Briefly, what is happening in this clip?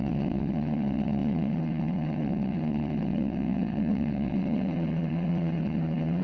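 Outboard jet motor on a jon boat running at speed, with rushing water.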